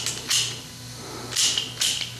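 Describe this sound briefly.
Flint wheel of an old Storm King flip-top wick lighter being thumbed over and over.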